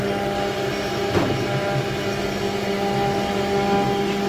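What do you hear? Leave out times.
CNC router running: a constant electric whir with a strong, unchanging low hum.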